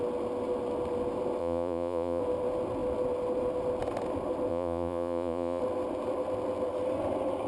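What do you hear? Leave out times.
Steady running noise of the vehicle carrying the camera as it travels along a road: tyres on tarmac with a continuous rushing sound.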